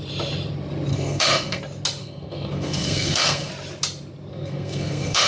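Automatic ignition of a Lifelong two-burner gas stove clicking four times, a second or two apart, as the knob is worked; the burner does not catch.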